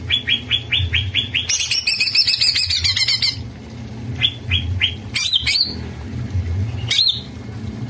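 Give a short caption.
Caged green leafbird (cucak ijo) singing vigorously.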